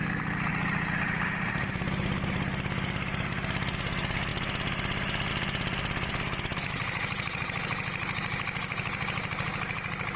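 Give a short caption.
Small boat's engine running steadily while under way.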